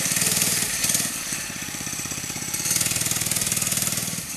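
Homemade go-kart's Harbor Freight 2.5 hp 79cc single-cylinder four-stroke engine running with its governor removed, louder and quieter in turns as the kart drives off.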